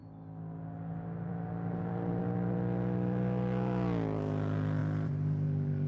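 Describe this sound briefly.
Yamaha MT-07's 689 cc parallel-twin engine through an Akrapovič exhaust with the baffle (dB killer) removed, riding past under acceleration.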